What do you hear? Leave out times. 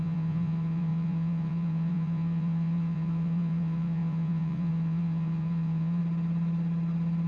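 Front-loading washing machine humming steadily.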